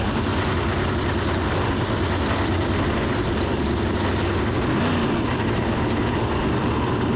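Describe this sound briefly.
360 sprint car's V8 engine heard from the cockpit, running low and steady.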